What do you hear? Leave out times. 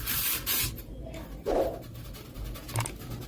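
Craft knife cutting through a sheet of white foam board: scattered short scraping, tearing strokes.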